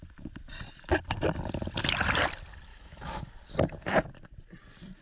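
Water splashing and gurgling in irregular bursts, loudest a little after one and a half seconds in and twice more around three and a half seconds in.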